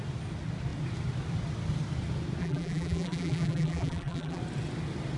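Steady low engine hum and rumble of motor traffic on a city street.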